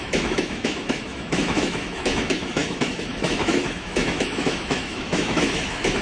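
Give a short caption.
Passenger coaches of a Bangladesh Railway express train rolling past, with wheels clattering over the rail joints.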